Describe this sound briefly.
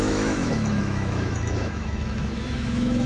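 Kawasaki KFX 700 quad's V-twin engine running while riding through mud.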